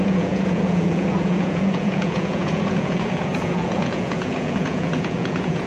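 A steady low mechanical hum from running machinery, under the general noise of a busy outdoor street market.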